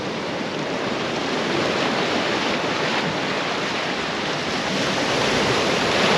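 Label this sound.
sea waves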